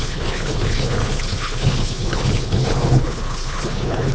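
Water running steadily during a cat's bath, with a steady low hum underneath.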